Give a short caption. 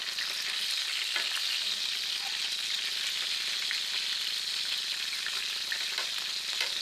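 Whole fish frying in oil in a pan, a steady sizzle, with occasional clicks of tongs against the pan and fish as they are turned.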